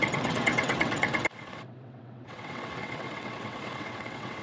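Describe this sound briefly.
Industrial sewing machine with a belt-driven motor: the motor hums steadily.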